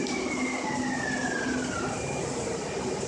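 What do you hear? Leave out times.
Electric traction motor whine of a Siemens S200 light rail train slowing into a stop.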